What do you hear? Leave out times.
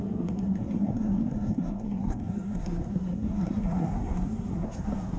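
Mountain bike rolling along a dirt trail: a steady rumble of the tyres on the ground and the bike shaking, with a few short clicks and knocks over bumps.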